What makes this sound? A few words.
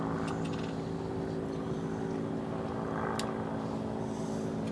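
engine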